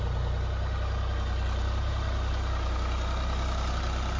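HMT 3522 tractor's diesel engine running steadily close by, a loud, even low rumble.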